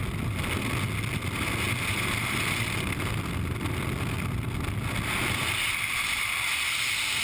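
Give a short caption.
Freefall wind rushing over a GoPro camera, a loud steady rush.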